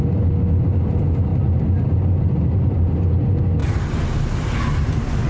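Low, steady vehicle rumble with a faint steady hum over it. About three and a half seconds in it changes abruptly to a fuller, noisier rumble.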